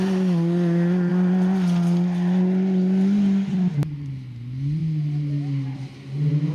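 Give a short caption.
Peugeot 206 rally car driven flat out: its engine is run at high revs, with the pitch stepping and dipping at gear changes.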